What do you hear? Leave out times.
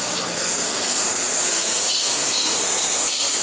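Outdoor bush ambience: a steady high insect drone.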